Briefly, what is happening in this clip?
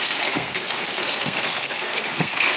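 Heavy rain falling steadily on wet pavement and lawns, with thunder rumbling low underneath. The thunder swells a few times.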